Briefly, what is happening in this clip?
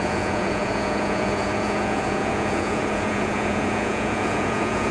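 Meitetsu 6500 series electric train running, heard from aboard motor car Mo 6461: traction motor hum and running noise, the hum slowly rising in pitch and getting a little louder as the train gathers speed.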